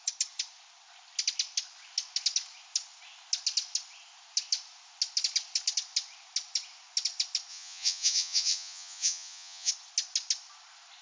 Sound effects > Animals
birds eurasian wren alarm close1
Eurasian wren bird singing